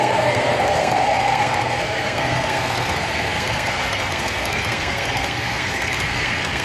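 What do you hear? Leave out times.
Model freight train rolling past on the layout's track, a steady rolling noise of wheels and cars.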